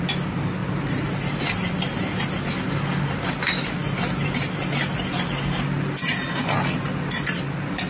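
A spatula scraping and knocking against a hammered steel kadai while sugar syrup is stirred as it comes to the boil. Several sharper clinks come in the second half, over a steady low hum.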